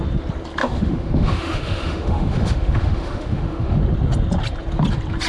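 Wind buffeting the microphone on an open boat at sea, with water moving along the hull. A faint steady hum runs underneath and stops about five seconds in, and a few sharp clicks and knocks come between.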